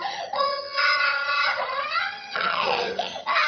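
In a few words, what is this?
child crying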